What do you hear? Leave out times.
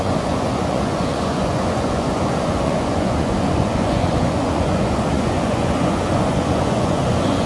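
Atlantic Ocean surf breaking on a sandy beach. It makes a steady, continuous wash, with no single wave crash standing out.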